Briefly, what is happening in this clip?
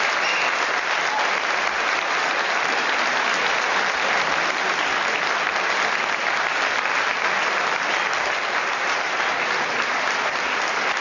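A large seated audience applauding, with steady, sustained clapping that does not let up.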